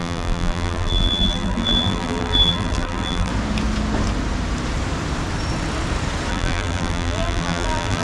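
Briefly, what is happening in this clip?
Steady rumble of city road traffic, cars and buses running past.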